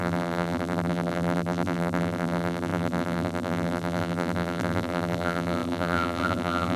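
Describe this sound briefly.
Steady low drone of a fishing boat's diesel engine.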